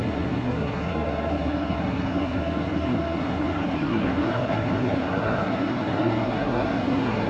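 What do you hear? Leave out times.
Bristol VR double-decker bus's Gardner diesel engine, heard from inside the passenger saloon as the bus drives, a steady drone whose pitch slowly rises and eases.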